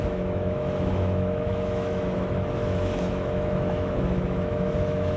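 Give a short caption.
Small boat's engine running at a steady cruising speed, holding one even pitch, with water rushing past the hull.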